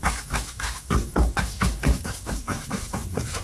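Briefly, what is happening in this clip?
Hand-sanding of dried filler with a sanding sponge.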